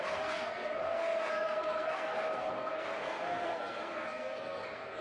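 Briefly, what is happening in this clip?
Live gym sound of a high school basketball game: a basketball dribbled on the hardwood floor, sneakers squeaking and spectators' voices in a large, echoing gym.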